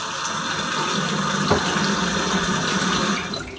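Water running from a kitchen tap for about three and a half seconds, then turned off.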